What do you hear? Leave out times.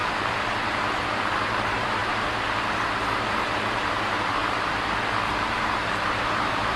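Steady, unchanging noise with a low hum beneath it; no voice is heard.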